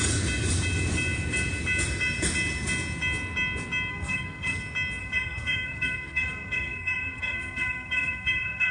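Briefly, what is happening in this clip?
Loaded freight gondola cars rolling past, a steady rumble of wheels on rail.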